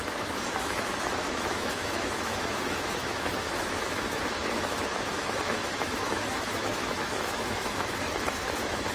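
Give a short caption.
Chicken tocino boiling in water in a frying pan, a steady bubbling that keeps on evenly. This is the stage where the meat cooks through in water before any oil goes in.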